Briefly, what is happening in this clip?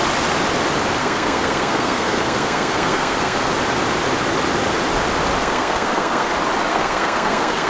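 Rushing water of a rocky mountain stream and waterfall, a steady, even rush with no change throughout.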